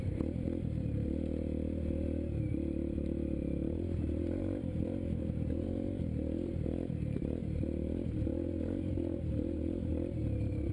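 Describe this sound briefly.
Yamaha TT-R125LE dirt bike's single-cylinder four-stroke engine running along a rough trail, its pitch rising and falling with the throttle and gear changes, with a few sharp knocks from the bumpy ground.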